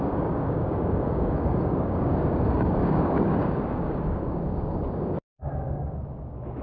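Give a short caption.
Surf washing and surging over mussel-covered rocks as a steady rush of water.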